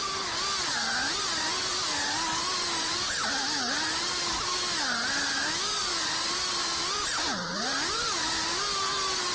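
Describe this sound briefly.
FPV drone's brushless motors and propellers whining, the pitch rising and falling constantly as the throttle changes. There are three brief drops in volume along the way.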